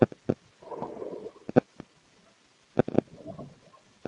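Sparse faint clicks and light knocks, with two short soft rustling noises about a second in and at about three and a half seconds, heard in a wordless stretch of a recorded phone voice message.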